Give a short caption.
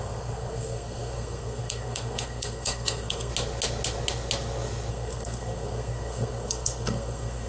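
Mostly quiet with a faint steady hum.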